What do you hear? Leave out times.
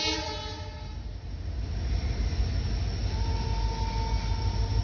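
WDG4 diesel-electric locomotive with its EMD 16-cylinder two-stroke engine passing at speed at the head of a freight train.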